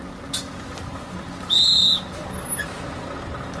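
A referee's whistle blown once, a single high, loud blast of about half a second near the middle, as the signal for a truck-pull attempt. A steady low hum runs underneath.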